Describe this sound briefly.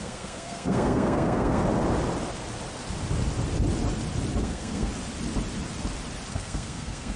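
Thunderstorm.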